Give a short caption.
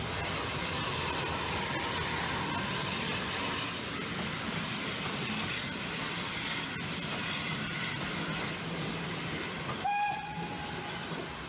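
Austerity 0-6-0 saddle tank steam locomotive working a coach train as it approaches and passes.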